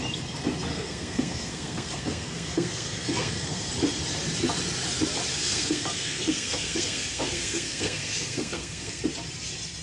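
Two steam locomotives, a BR Standard Class 4MT 2-6-4 tank and an Ivatt Class 4MT 2-6-0, moving slowly as they set back onto their train. A hiss of steam swells towards the middle, over a run of short clicks and clanks from the running gear and rails, about two a second.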